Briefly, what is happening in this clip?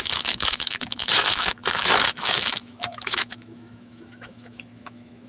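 Foil wrapper of a hockey card pack being torn open and crinkled by hand.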